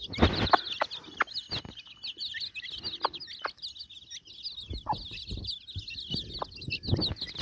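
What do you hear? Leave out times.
A brood of young chicks peeping constantly in a dense, high-pitched chorus, with the mother hen clucking low now and then among them. A couple of dull bumps come through.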